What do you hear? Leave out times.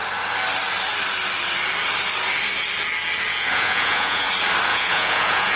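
Angle grinder cutting into the steel plate of a steam-locomotive firebox: a harsh, continuous grinding hiss with the motor's whine wavering in pitch as the disc bites, growing gradually louder.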